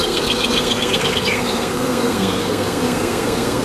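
Honeybees buzzing in a steady drone, with a quick run of high chirps over the first second and a half.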